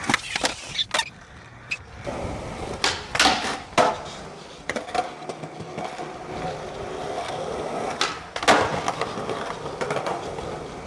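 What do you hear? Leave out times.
Skateboard wheels rolling on concrete, with sharp clacks and smacks of the board and trucks hitting the ground about a dozen times, several coming in quick pairs.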